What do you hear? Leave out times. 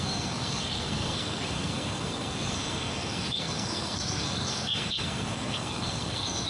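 Outdoor nature ambience.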